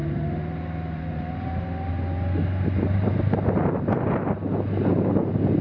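Kubota diesel engine of a hydraulic-drive swamp buggy running under load, with a thin whine from the hydraulic drive. About halfway through, a rough churning of water grows louder as the wheels dig in, trying to get the buggy floating.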